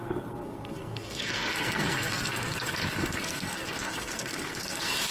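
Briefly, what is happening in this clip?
Chilli-marinated sardines sizzling as they shallow-fry in hot oil in a pan.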